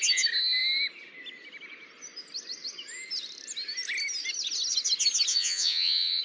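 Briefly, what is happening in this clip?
Several birds chirping and singing at once, with quick trills and rising and falling whistled notes.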